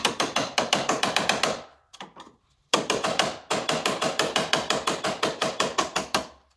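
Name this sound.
metalworking tool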